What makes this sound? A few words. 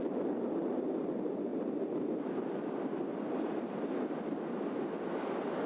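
wind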